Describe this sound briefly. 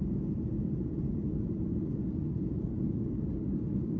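Steady low rumble of cabin noise in a Boeing 737-800 climbing after takeoff, its CFM56-7B jet engines at climb power.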